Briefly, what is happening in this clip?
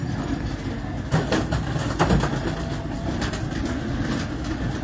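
Domestic pigeons cooing steadily.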